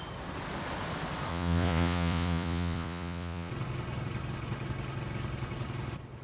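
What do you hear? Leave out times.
Toyota Corolla Levin pulling in.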